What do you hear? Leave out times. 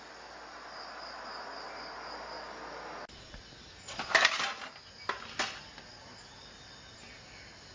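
Dismantled Canon Pixma MG3550 printer parts clattering and knocking as they are handled and set down, in two bursts.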